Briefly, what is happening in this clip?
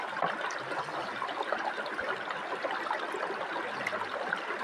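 Shallow river running over rocks: a steady babble of water.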